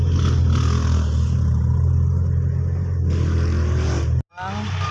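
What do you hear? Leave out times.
Truck engine running with a steady low hum, heard from inside the cab.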